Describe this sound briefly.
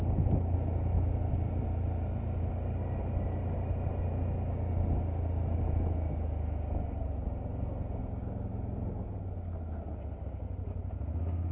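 Engine of a handlebar-steered motor vehicle running at low road speed on gravel: a steady low hum that eases off and picks up again a couple of times. A few sharp ticks sound over it.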